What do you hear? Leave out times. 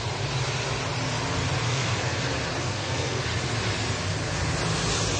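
A pack of semi late model dirt-track race cars' V8 engines running at speed around the oval, a loud, steady drone.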